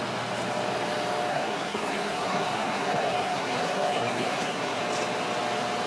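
Steady machine-shop background hum with a faint high steady whine that sets in about a second in.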